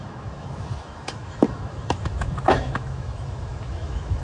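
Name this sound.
knock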